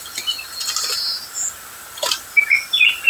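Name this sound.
bird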